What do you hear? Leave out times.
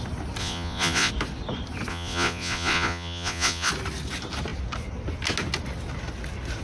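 Irregular clicks and knocks as a replacement cooling fan assembly is wiggled into its mounting slots behind the radiator. There are about eight sharp clicks, spaced unevenly.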